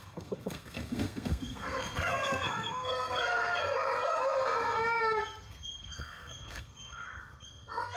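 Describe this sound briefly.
Aseel roosters crowing.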